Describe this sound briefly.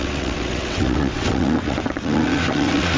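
Mercedes-AMG G 63's four-litre V8 free-revving at a standstill through a Baq cat-back exhaust, with the exhaust valves open: repeated throttle blips that rise and fall, with sharp cracks between them.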